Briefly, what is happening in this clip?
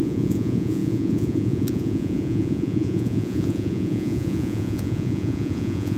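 Steady low rumble of jet engine and airflow noise inside the cabin of a Boeing 737-800 airliner on approach.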